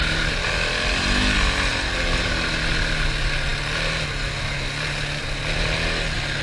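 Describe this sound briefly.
Husqvarna 701 Enduro's single-cylinder four-stroke engine heard from onboard while riding a dirt track, with wind rushing over the microphone.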